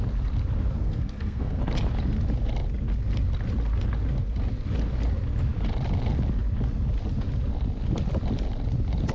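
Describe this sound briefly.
Wind buffeting the microphone while mountain biking, a steady heavy rumble, with scattered clicks and rattles from the bike over rough ground.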